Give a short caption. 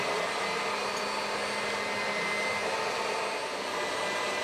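Stand mixer running at high speed, its wire whisk beating egg yolks with sugar and cake emulsifier until thick: a steady motor whine over the whisking.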